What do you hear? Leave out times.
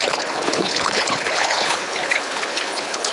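Steady rush of river water, broken by repeated sudden splashes and sloshing as a hooked trout is handled in a landing net at the water's surface.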